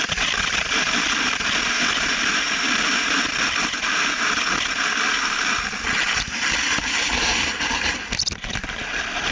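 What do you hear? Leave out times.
Plastic sled running fast down a snowy hill, its hull scraping and hissing over the snow without a break.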